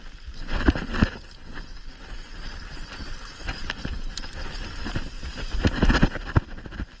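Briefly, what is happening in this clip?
Mountain bike rolling fast over a dirt singletrack strewn with leaf litter: a continuous rattling, rumbling ride noise from the tyres and bike.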